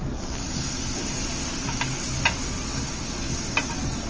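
Marinated beef (bulgogi) sizzling on a tabletop Korean barbecue grill. The hiss grows brighter about half a second in as the meat goes down, and three sharp utensil clicks sound over it.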